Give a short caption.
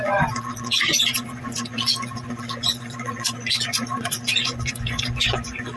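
Eating sounds: chewing and mouth smacks with fingers picking rice and chicken off a plate, heard as many small irregular clicks and ticks over a steady low hum.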